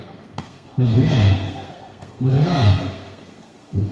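Loud wordless shouts from a voice, repeated about every second and a half: one fading at the start, then two more about a second and two and a half seconds in, each swelling in pitch and dying away.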